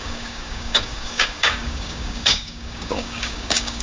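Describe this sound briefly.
Scattered metallic clicks and clinks of hand tools and bolts as the steering rack mounting bolts are fitted. A steady low drone runs underneath.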